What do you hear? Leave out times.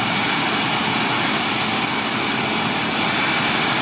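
Smoke-exhausting fire robot running: its engine and large smoke-exhaust fan make a steady, loud drone with a low hum.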